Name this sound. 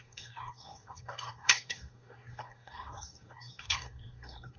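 utility knife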